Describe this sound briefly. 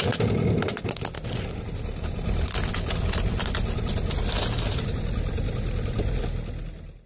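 A car tyre rolling slowly over plastic toy vehicles on asphalt, the hard plastic cracking and snapping in clusters of sharp cracks, with the car's engine running underneath.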